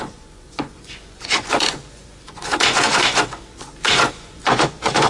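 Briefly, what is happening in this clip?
Typewriter being typed on: keys struck in quick runs of several strokes, with short pauses between the runs.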